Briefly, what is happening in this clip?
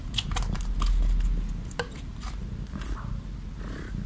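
Domestic cat grooming itself up close: irregular wet licking and nibbling clicks.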